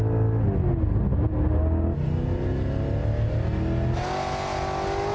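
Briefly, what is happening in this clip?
Mid-1960s Chevrolet Corvette's built 400 small-block V8 being driven hard around a race track. It revs freely, and its pitch climbs and falls again and again through gear changes and corners.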